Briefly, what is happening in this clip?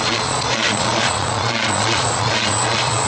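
Align T-Rex 450 Pro electric flybarless RC helicopter flying aerobatics: the whine of its motor and rotors rises and falls in pitch as it manoeuvres.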